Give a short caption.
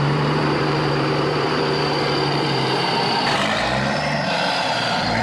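A motor running steadily at one pitch.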